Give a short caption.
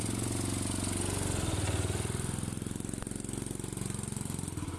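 Honda C70's small single-cylinder four-stroke engine, converted to automatic, running as the scooter pulls away, its sound fading out as it moves off.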